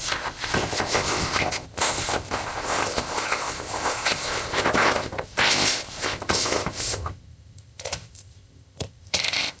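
Sheets of pattern tracing paper rustling and crinkling as they are unrolled and smoothed flat by hand on a table, with a pause of about two seconds near the end.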